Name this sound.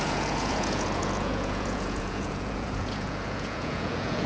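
traffic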